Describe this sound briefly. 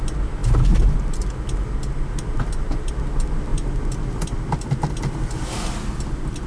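Cabin noise of an electric-converted Toyota Tercel driving at about 25 mph.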